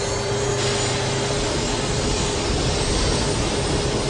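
Twin MiG-21 turbojet engines of the Big Wind firefighting machine running at full throttle, water injected into their exhaust: a loud, steady roar with a held droning tone. A lower hum fades out about one and a half seconds in.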